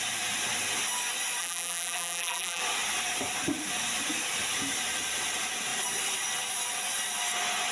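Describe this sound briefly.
Sawmill vertical band saw running and cutting lengthwise through a sengon log, a steady loud hiss with no let-up. A few short knocks come through.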